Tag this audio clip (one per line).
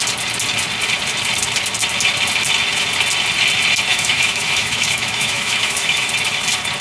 field-recording
lightning
nature
rain
rainstorm
storm
Summer
thunder
thunderstorm
weather